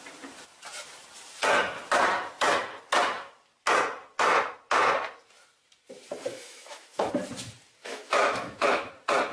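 A mallet striking green wood poles, knocking the rungs of a rustic stick-furniture frame home into their drilled holes. About a dozen sharp blows, roughly two a second, in two runs with a short pause between.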